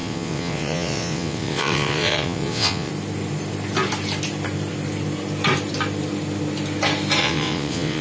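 Metal ladle or spoon clinking lightly against a steel cooking pot and dishes as food is scooped out, a handful of scattered knocks. A steady low hum runs underneath.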